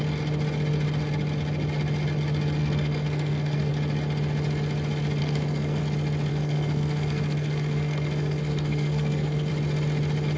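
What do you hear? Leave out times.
2006 Orion VII first-generation hybrid bus's diesel engine and hybrid drive running at a steady speed, a constant low hum with no rise or fall in pitch.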